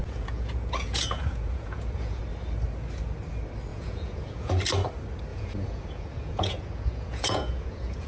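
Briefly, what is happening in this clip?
Metal parts clinking as they are handled: about seven sharp strikes with short ringing, spaced irregularly.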